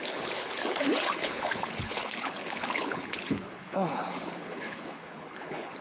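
A hooked crappie being reeled in on light tackle and swung out of the water into a bass boat, with scattered clicks and knocks that are busiest in the first half.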